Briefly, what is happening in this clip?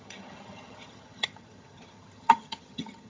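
A few separate sharp clicks from handling a steel dial caliper.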